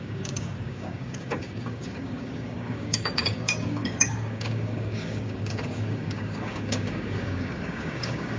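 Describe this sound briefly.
Ratchet wrench and spanner clicking and clinking on the bolts of a new lower ball joint as it is fastened to the lower control arm.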